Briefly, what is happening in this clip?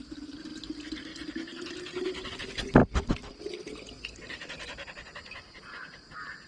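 Water running from a pipe into a water bottle, the pitch rising steadily as the bottle fills.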